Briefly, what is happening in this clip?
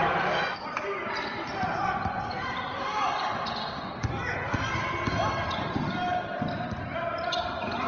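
Indoor basketball game sounds in a gym: a basketball dribbled on the hardwood floor under a steady chatter of spectators' and players' voices.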